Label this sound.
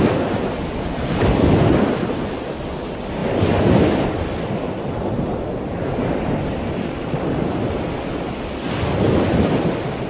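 ocean waves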